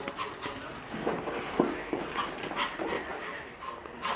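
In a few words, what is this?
dog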